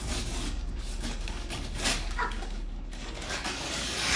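Wrapping paper rustling and tearing as a Christmas gift is unwrapped, with a short tear about one and a half seconds in and a longer, louder rip near the end.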